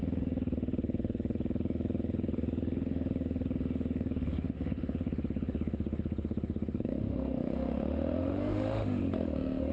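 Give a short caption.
Motorcycle engine running under way, heard from a camera on the bike, its pitch shifting up and down several times.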